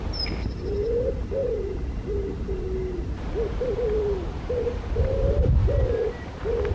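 A pigeon cooing: a run of low, soft coo notes, each about half a second long, starting about half a second in and repeating without a break. A low rumble joins near the end.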